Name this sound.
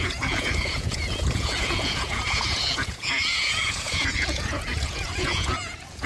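goose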